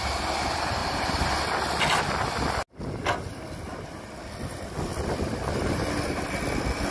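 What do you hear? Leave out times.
Caterpillar hydraulic excavator's diesel engine running steadily under load as it digs soil and swings it into a dump truck.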